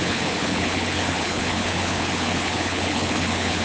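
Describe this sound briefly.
Funitel gondola cabin carried through the ropeway station, heard from inside the cabin: a steady mechanical hum and whir of the station's conveyor machinery.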